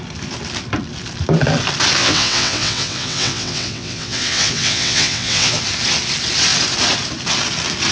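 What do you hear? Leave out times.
Thin plastic bag crinkling and rustling as it is handled.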